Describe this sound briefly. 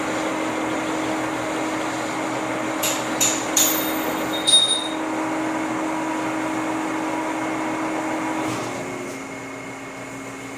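Horizontal boring machine running on a pin-hole boring cut.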